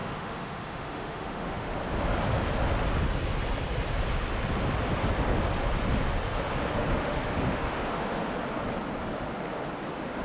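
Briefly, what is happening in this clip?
A mountain river rushing steadily.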